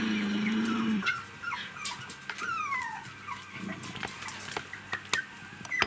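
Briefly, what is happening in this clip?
Three-week-old poodle puppies whining and squeaking as they play.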